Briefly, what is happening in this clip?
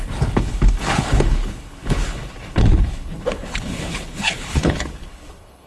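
Toyota sedan's door being opened and shut with heavy thunks, among footsteps and the rustle of someone climbing into the driver's seat.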